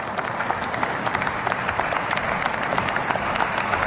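Members of parliament applauding: many people clapping together in a dense, steady patter.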